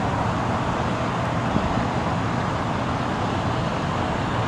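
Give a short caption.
Steady urban traffic noise, an even rumble and hiss with no clear bird calls.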